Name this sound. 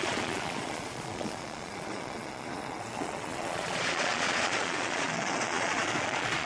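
sea waves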